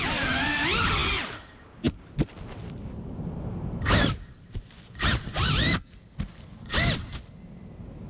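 FPV quadcopter's brushless motors whining at high throttle, cut back suddenly after about a second and a half, then punched in about six short bursts whose pitch sweeps up and down as the drone dives and flips through gaps in the trees.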